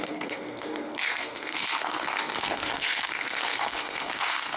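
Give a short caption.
Foil wrapper of a Pokémon trading card booster pack being pulled open and crinkled in the hands.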